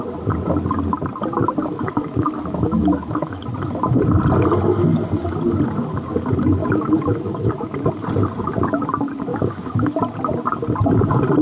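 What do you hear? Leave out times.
Underwater recording of scuba breathing.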